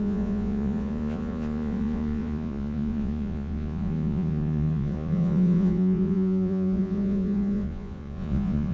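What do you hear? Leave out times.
Car engine heard from inside the cabin at track speed, over steady wind and road noise.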